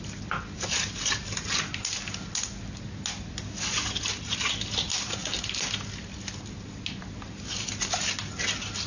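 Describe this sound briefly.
Makeup-mixed slime being stretched, squeezed and folded by hand, giving irregular sticky crackles and small pops as it pulls and tears apart.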